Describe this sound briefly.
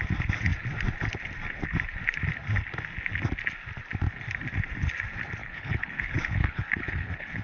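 Mountain bike riding fast down a dirt trail: constant rumble and thumps from the tyres hitting bumps, wind buffeting the microphone, and a steady high rattling buzz.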